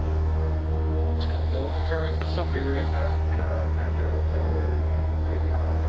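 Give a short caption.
Cessna 172's piston engine and propeller droning steadily at climb power, heard inside the cabin.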